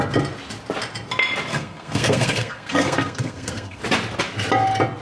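Exhaust muffler clanking and rattling as it is worked off its hangers and taken down: an irregular string of metallic knocks and clinks, some ringing briefly.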